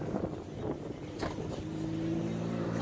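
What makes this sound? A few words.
car exhaust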